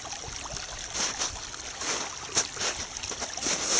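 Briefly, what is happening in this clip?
Shallow spring snow-melt stream trickling and babbling steadily, with frequent short, sharp clicks and splashy ticks on top.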